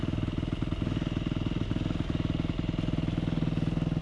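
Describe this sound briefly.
Dirt bike engines running at low revs, with brief revs and a few sharp knocks and clatter.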